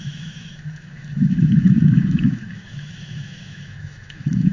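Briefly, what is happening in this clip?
Scuba diver breathing underwater through a regulator in a steady rhythm.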